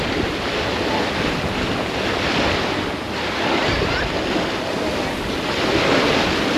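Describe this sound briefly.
Surf washing onto a sandy beach in a steady, swelling wash.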